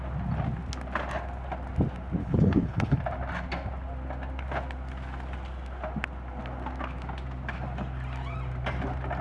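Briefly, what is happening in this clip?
JCB mini excavator's diesel engine running steadily under the sharp cracking and snapping of a burning timber bonfire.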